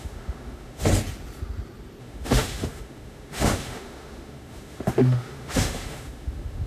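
A dog giving short, muffled boofs in protest, about six of them a second or so apart.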